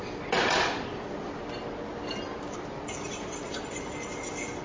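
Two sharp knocks about half a second in, then melted butter sizzling and crackling in a griddle pan from about three seconds in.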